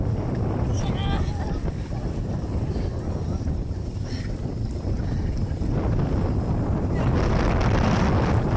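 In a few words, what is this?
wind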